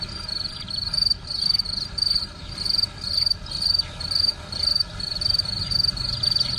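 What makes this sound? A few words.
cricket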